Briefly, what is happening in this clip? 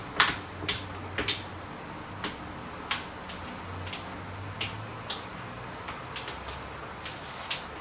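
Irregular clicks and light knocks of plastic storage containers, lids and packages being handled and set down.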